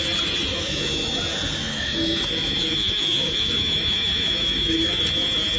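Button-style rotary pen tattoo machine running with a steady buzz and a constant high whine while its needle cartridge works into the skin.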